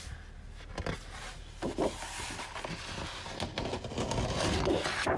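Sheets of patterned scrapbook paper rustling and sliding over one another as they are handled and flipped on a cutting mat, with a couple of sharper paper flaps in the second half.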